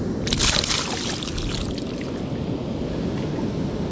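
Steady wash of surf, with wind buffeting the microphone. About half a second in there is a short crackling, splashy burst lasting around a second.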